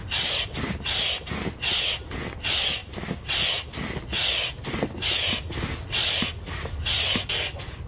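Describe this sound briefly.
Double-action manual hand pump inflating a float tube's air bladder.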